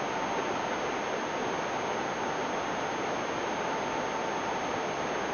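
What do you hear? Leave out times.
Steady hiss of background noise with a faint steady tone in it, and no clicks or other events.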